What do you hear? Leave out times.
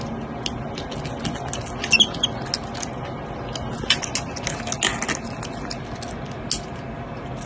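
A capuchin monkey chewing raw vegetables: small, irregular crunching clicks, with a few sharper clicks standing out.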